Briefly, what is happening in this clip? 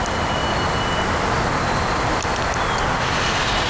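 Steady rushing background noise with a few short clicks.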